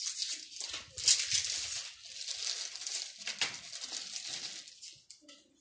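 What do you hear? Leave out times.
Plastic bag of rye bread rustling and crinkling as it is handled and opened.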